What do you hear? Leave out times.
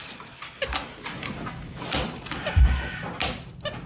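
Nail files tapping and scraping on a hard countertop as a monkey handles them.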